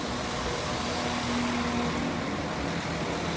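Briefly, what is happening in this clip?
A Northern class 195 diesel multiple unit passing slowly close by over a level crossing.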